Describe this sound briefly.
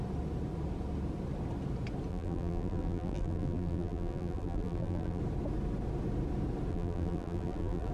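Steady low rumble of a car's engine and cabin, heard from inside the car, with a few faint ticks.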